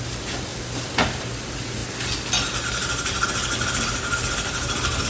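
Hand-cranked rotary cone shredder grating a carrot: a faint rasping, with a single click about a second in.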